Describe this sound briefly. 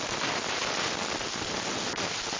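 Pizza sizzling in a Fry-Bake pan heated by an alcohol stove.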